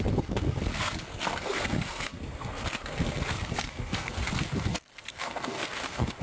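Metal hoe chopping and scraping into wet mud and shallow muddy water, with irregular squelches and splashes, over wind buffeting the microphone.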